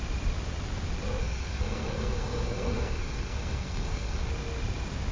Sound effects > Animals
250910 22h44 Gergueil D104 - Brame
Subject : Stag bellowing in Gergueil. Sennheiser MKE600 with stock windcover. P48, no filter. A manfroto monopod was used. Weather : Processing : Trimmed and normalised in Audacity. Notes : Electric poles were close. So there's a slight buzz :/ Other spots we tried didn't have much activity or too much wind.